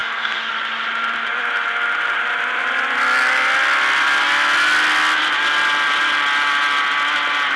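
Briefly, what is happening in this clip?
Race motorcycle engine heard from onboard over wind rush.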